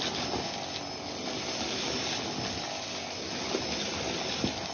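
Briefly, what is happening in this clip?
Bagless upright vacuum cleaner running steadily while sucking up sequin confetti from a shag rug into its clear dust canister.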